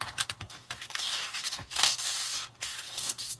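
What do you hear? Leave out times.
Glossy magazine pages turned and smoothed by hand: irregular paper rustling and sliding, with sharper crackles as pages flip over.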